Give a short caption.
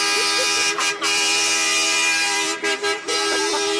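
Volvo semi truck's two-tone horn honking loudly, set off by a dog standing on the steering-wheel horn pad.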